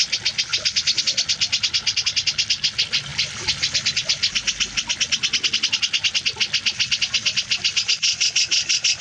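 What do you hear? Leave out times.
Grey-cheeked bulbul (cucak jenggot) chattering in rapid, evenly repeated notes over a running-water background.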